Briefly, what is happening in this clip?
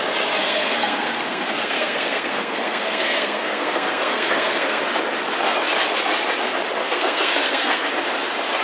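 Intermodal freight train of double-stacked container well cars and trailer flatcars passing close by at speed: a steady loud rumble and rattle of cars, with wheels clicking over rail joints and faint high wheel squeals.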